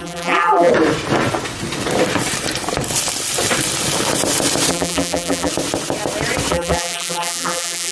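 Chopped onion dropped into hot oil in an enamelled Dutch oven, sizzling steadily from about three seconds in. In the middle comes a fast run of light clicks and scrapes, about seven a second, as the onion is stirred. A brief voice-like sound comes about half a second in.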